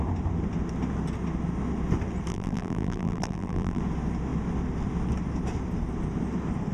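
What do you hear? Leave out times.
Rear-loading garbage truck's engine and hydraulics running steadily while cart tippers lift and empty wheeled carts into the hopper, with a few sharp knocks of carts and metal.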